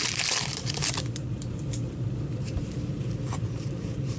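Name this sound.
card pack wrapper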